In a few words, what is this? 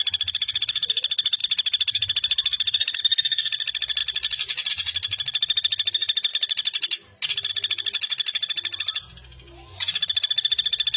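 woodpecker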